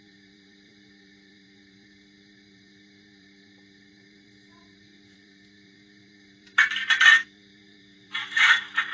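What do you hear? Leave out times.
Sound decoder of a Minitrix N-scale LNER A4 steam locomotive playing stationary steam sounds through its tiny speaker.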